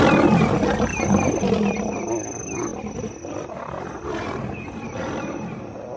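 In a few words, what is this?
lion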